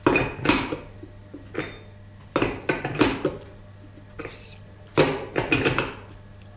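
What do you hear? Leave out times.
A 27 mm steel spanner clinking against the pull stroke setter as it is refitted and turned stroke by stroke, winding the head piston back.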